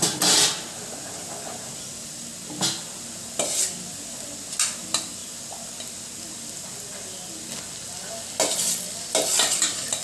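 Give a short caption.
A steel spoon scraping and knocking against a coated kadai at irregular intervals as cooked small prawns are added to a spiced onion masala, over a faint steady sizzle of frying.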